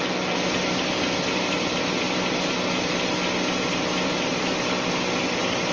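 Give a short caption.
Band sawmill running steadily, its blade cutting through a teak log.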